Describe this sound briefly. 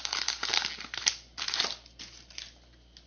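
Foil wrapper of a Pokémon booster pack crinkling and tearing as it is pulled open by hand.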